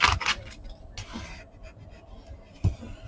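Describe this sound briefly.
Kraft cardstock being slid, shifted and pressed down on a cutting mat: scattered paper rustles, scrapes and light taps.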